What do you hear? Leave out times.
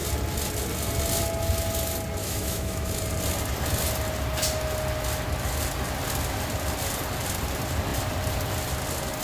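Inside a city bus cruising at expressway speed: a steady low rumble of engine and tyres on the wet road, with a faint steady whine.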